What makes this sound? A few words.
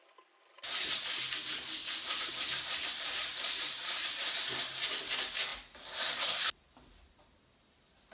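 palette knife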